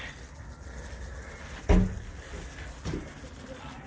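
A dog barking once, short and sudden, about halfway through, with a weaker second sound about a second later, over a low steady background.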